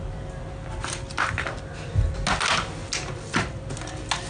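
Clicks and knocks of a plastic cordless drill being handled and lifted off a cardboard-covered table, a few separate sharp knocks with a louder clatter about two and a half seconds in. The drill's motor is not running.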